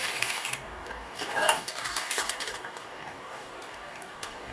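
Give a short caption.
Metal dishes and utensils clinking and scraping in several short bursts.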